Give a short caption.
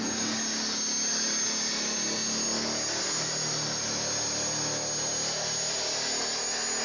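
Handheld rotary tool running at high speed against a VW bus's lower body panel, grinding off Bondo body filler and paint. It makes a steady high-pitched whine over a grinding hiss.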